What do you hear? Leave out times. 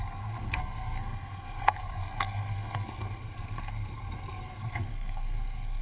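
Creek water rushing and splashing around a camera mounted low on the side of a Jeep Scrambler as it crawls through the creek, over a steady low rumble from the Jeep.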